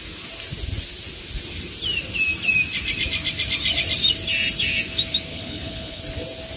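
Wild birds singing: a few short chirps and then a quick, rapid trill from about one and a half to five seconds in. Underneath, a low rumble and a faint steady tone.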